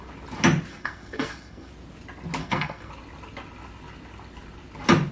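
A few scattered knocks and thuds, the loudest about half a second in and again near the end, over faint room hum.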